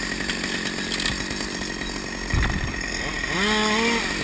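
Top-handle chainsaw idling after a cut, its engine running steadily at low revs, with a dull knock about two and a half seconds in.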